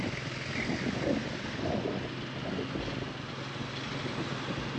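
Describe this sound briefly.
Motorcycle riding along a mountain road: the engine runs steadily under road and wind noise.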